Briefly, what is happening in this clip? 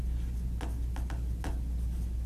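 Pen writing on paper at a table.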